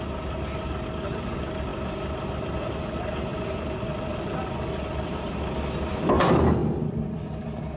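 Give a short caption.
A workshop machine running with a steady hum.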